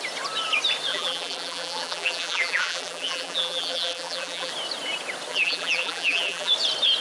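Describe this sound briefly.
Wild birds calling and chirping, many short calls overlapping, with a few louder sharp calls standing out. Under them runs a steady outdoor background hiss with a faint low hum.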